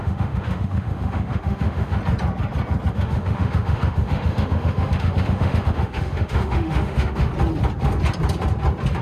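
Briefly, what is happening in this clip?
Công nông farm truck's diesel engine running hard under load.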